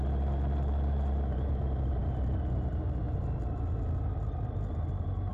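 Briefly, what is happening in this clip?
Motorcycle engine heard from a bike-mounted camera.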